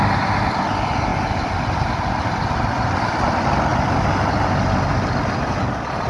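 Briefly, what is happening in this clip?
2007 International 7600 bulk feed truck's diesel engine being started.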